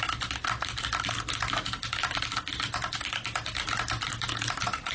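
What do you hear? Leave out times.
Continuous fast typing on a custom Alice-layout mechanical keyboard (Tomu Nunu) with lubed, filmed Cherry MX Black linear switches on a top-mounted aluminium plate and GMK keycaps. Keystrokes come thick and fast.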